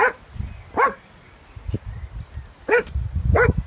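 Yorkshire terrier barking at sheep: four short, sharp barks, spaced irregularly a second or two apart.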